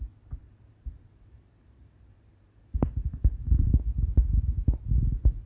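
A few soft clicks, then from about halfway a dense run of low thumps and sharper clicks lasting about three seconds: handling noise from the phone being held and tapped while turning the page.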